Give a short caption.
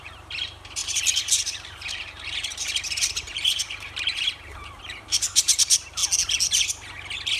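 A flock of budgerigars chattering without a break: a dense overlapping mix of quick high chirps and squawks from many birds at once.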